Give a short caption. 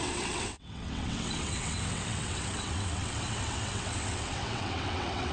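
Diesel intercity coaches.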